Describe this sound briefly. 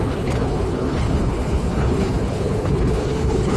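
Small park ride train running along its track.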